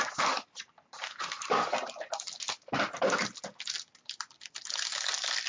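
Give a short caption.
Plastic wrapping being crinkled and torn off a sealed box of trading cards.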